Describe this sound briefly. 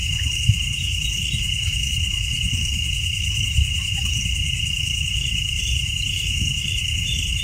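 Night chorus of crickets: a steady high trill with a faster, pulsing layer above it, over a low background rumble.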